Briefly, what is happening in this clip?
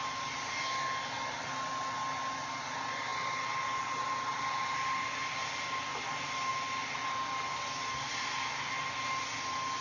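Blow dryer running steadily on hair, a rush of air with a constant whine.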